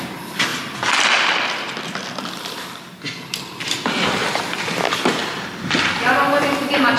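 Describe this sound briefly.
Indistinct voices with scattered thumps, knocks and footsteps on hard floors and concrete stairs.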